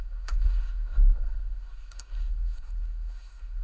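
A few separate computer keyboard and mouse clicks, with a louder dull low thump about a second in.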